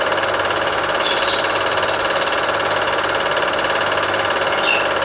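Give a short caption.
Super 8 film projector running: a steady mechanical whir with a few faint ticks.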